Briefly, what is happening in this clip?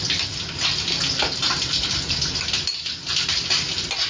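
Metal spoon stirring raw chicken pieces in marinade in a ceramic bowl: repeated clinks and scrapes of the spoon against the bowl at uneven intervals, over a steady hiss.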